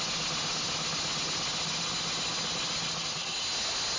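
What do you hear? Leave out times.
Small brass twin-cylinder model steam engine running steadily at speed, its exhaust making a loud continuous hiss over a faint low hum.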